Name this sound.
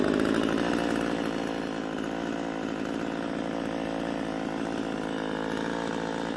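chainsaw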